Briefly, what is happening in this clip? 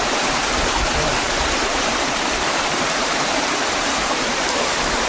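Water rushing steadily over rocks in a shallow stream rapid, an even, unbroken rush of noise.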